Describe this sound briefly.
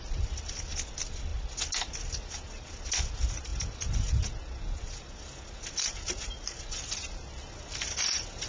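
Hands handling small objects on a tabletop.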